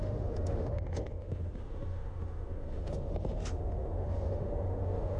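Cummins turbo-diesel engine of a Dodge pickup idling steadily, with a few sharp clicks and rattles from a plug and cords being handled.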